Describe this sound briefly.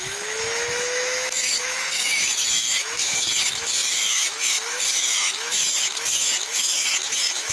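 Angle grinder cutting into a leaf-spring steel knife blank.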